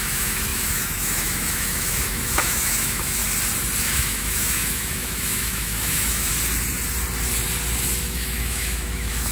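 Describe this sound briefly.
Steady hiss of a high-pressure spray gun misting fungicide over rubber seedlings, with the even drone of the sprayer's motor-driven pump underneath.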